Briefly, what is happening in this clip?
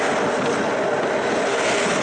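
Tram running steadily at speed, heard from inside the car: a continuous rumble of wheels on rail under a faint steady hum, with a few short clicks from the track.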